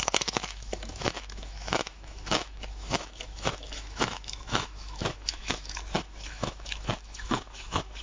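A person chewing a chunk of freezer frost up close to a clip-on microphone: squeaky crunches in a steady rhythm, about three a second.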